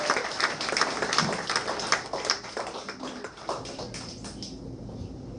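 Audience applauding, the clapping thinning out and dying away about four and a half seconds in.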